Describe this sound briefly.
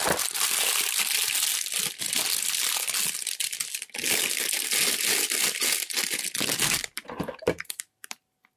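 Cardboard toy box being pulled open by hand.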